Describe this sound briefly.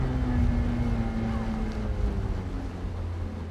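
Small boat's motor running under way, a steady engine note with some wind noise.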